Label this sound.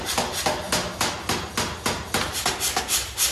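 power hammer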